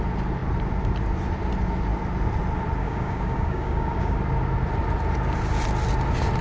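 Steady low rumble of a train's diesel locomotives approaching from far down the line, with a thin steady whine above it; it grows a little louder toward the end.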